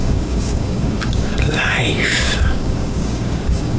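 A soft, breathy whisper about two seconds in, with a small tap just before it, over a low steady hum.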